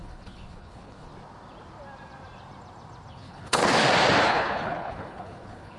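A single rifle shot from a Tikka UPR in 6.5 Creedmoor, about two-thirds of the way in: one sharp crack with a long echo fading over about two seconds.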